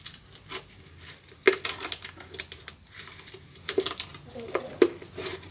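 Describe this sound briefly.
Machete blade scraping, prying and cutting at a plastic bucket wedged inside set concrete, with irregular cracks, knocks and scrapes as the plastic mould is broken free of the cast stove.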